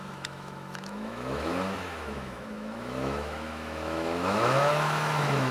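Renault Twingo RS's naturally aspirated 1.6-litre four-cylinder engine, heard from inside the cabin, revved twice from idle while parked. The second rev, about halfway through, goes higher and louder than the first before dropping back to idle.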